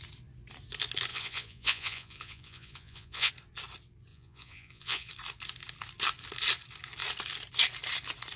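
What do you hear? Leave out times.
A foil trading-card pack wrapper being torn open by hand.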